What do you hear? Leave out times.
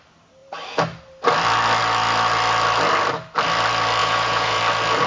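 Cordless drill running under load into a log rafter.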